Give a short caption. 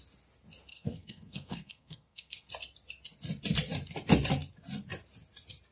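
Packing tape on a cardboard shipping carton being slit and worked open with a small hand cutter.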